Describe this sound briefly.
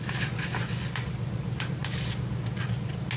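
A sheet of origami paper being handled and folded on a wooden table: faint rustling and scraping.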